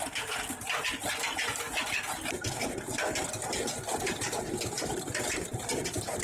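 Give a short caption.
Belt-driven toka (chaff cutter) chopping green fodder, its flywheel blades clattering in a fast, even rhythm, powered by an old Ruston Hornsby stationary diesel engine running steadily.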